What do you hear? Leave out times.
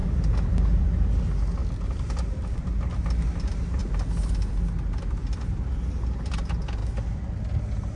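Chevy Silverado pickup driving, its low engine and road rumble heard from inside the cab, with faint scattered rattles.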